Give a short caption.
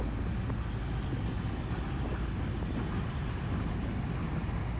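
Heavy trucks running past on a highway, a loud steady low rumble of engines and tyres with wind buffeting the microphone.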